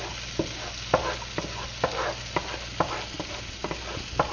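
Steady sizzle of chicken pieces frying in oil, with a wooden spoon scraping and knocking around a pan in short, uneven strokes as sugar is stirred into a sauce to dissolve.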